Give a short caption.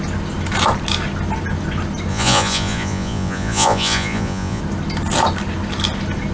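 A kitchen knife chopping fresh dill on a plastic cutting board.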